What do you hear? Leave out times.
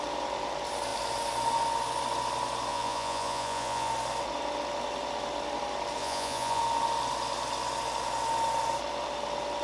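Benchtop belt sander running with a steady motor-and-belt hum.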